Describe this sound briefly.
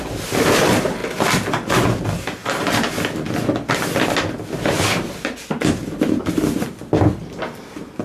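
Brown kraft paper crinkling and rustling in irregular bursts as it is folded and pressed around a cardboard box.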